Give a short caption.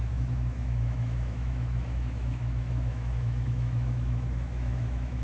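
A boat engine running loud and steady with a deep, even hum.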